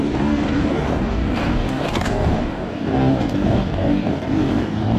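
Beta 300RR two-stroke dirt bike engine being ridden, its pitch rising and falling as the throttle is worked on and off. A few sharp clicks come about two seconds in.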